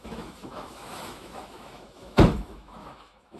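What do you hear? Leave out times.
Insulated fabric of a pop-up hub ice shelter rustling and flexing as its walls are pushed out from inside.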